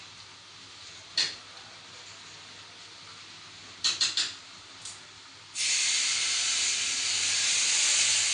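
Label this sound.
hiss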